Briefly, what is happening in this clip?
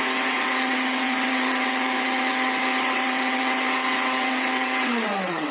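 Small electric blender with a dry-grinding jar running steadily, grinding dry instant noodles into a flour-like powder.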